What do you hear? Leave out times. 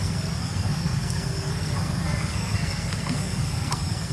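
Outdoor ambience of insects shrilling in a steady high tone over a constant low rumble.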